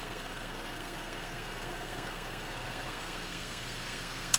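Kondor touchless car wash spraying water over a minivan, heard from inside the cabin as a steady hiss over a low hum. A single sharp click comes near the end.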